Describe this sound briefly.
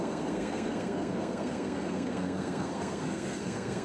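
Freight train cars rolling past close by: a steady rumble and clatter of steel wheels on rail joints, with several brief high-pitched wheel squeals.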